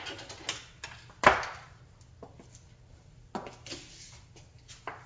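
Model Chrysler 300B car creaking and crunching under a sandal heel pressing down on its roof, with one loud sharp knock about a second in. A few more sharp heel knocks and crackles follow as the weight shifts and the heel comes down on the concrete floor.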